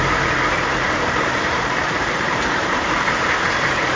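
HUMMER H1's 6.5-litre turbo-diesel V8 idling steadily.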